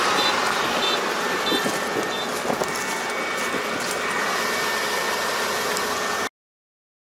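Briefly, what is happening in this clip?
Combine harvester running.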